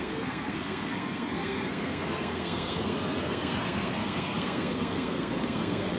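Steady low rumbling background noise, with a few faint, short high whistles around the middle.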